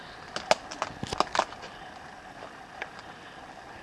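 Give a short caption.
Footsteps crunching on leaf litter and loose rock.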